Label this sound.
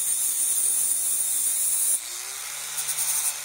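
angle grinder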